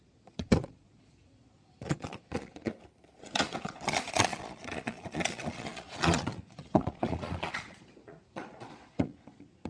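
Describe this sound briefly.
Hands handling Funko Pop vinyl figures, their cardboard window boxes and clear plastic protectors: irregular knocks, taps and rustling.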